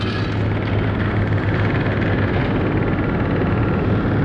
Lentzweiler, Wintger, Luxemburg - Eselborn, industry zone, foundry
An der Fertigungshalle einer Giesserei. Der Klang der Maschinen aus dem Inneren der Halle.
At a construction hall of a foundry. The sound of machines inside.